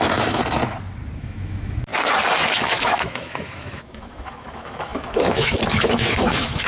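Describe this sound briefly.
A car tyre rolling slowly over brittle plastic toys and crushing them: a string of separate sharp cracks and crunches of breaking plastic, with a low rumble from the car between some of them.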